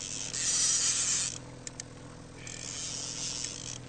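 Boat motor running steadily at trolling speed, a low hum with a steady pitch. Two rushes of hiss, each about a second long, come over it.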